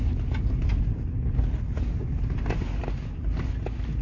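Car cabin rumble while driving slowly over a bumpy rural road, with a few light rattles and knocks as the car shakes.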